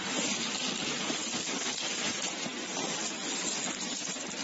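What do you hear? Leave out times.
Small plastic packet being crinkled and torn open by hand.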